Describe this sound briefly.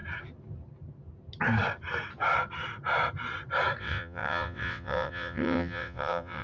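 A man panting hard through an open mouth.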